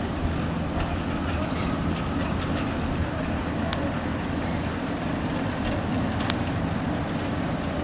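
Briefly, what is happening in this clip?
Crickets chirping steadily in a fast, even pulse, over a low steady hum.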